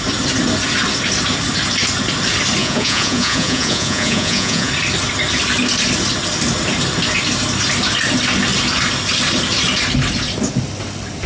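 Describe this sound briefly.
Elephant foot yam koftas deep-frying in hot oil in a kadhai.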